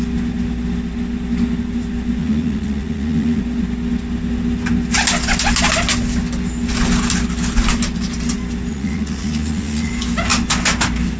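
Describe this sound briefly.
Pakistani high flyer pigeons cooing.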